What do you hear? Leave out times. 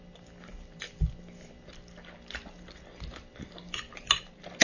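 Metal fork clinking and scraping against a plate of food, in scattered light clicks.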